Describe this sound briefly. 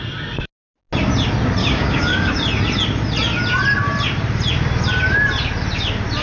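Garden ambience at dusk.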